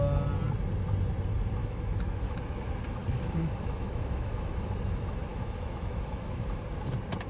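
Steady low road and engine rumble inside the cabin of a moving Hyundai car. A short pitched tone sounds just after the start. Near the end a high beep repeats about twice a second.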